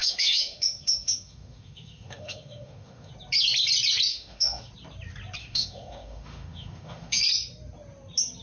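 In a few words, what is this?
lovebird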